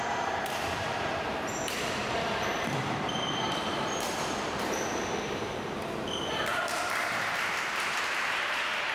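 Badminton doubles rally on a wooden gym floor: sharp racket hits on the shuttlecock and short squeaks of court shoes, over the chatter of spectators in a large, echoing hall. About six seconds in, the rally ends and the crowd noise swells.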